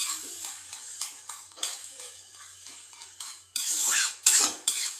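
Spatula scraping and knocking against a metal kadhai as soft cooked pumpkin is stirred and mashed, in irregular strokes. The strokes are loudest about four seconds in.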